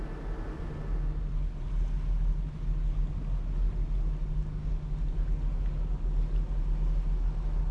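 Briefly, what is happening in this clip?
Pershing GTX 116's MAN V12 diesel engines driving its Kongsberg Kamewa water jets, a steady low rumble as the jets push the yacht round on the spot.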